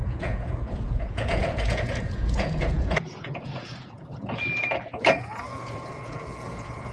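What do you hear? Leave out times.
Forklift at work unloading pallets.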